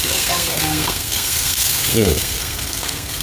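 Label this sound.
frying pan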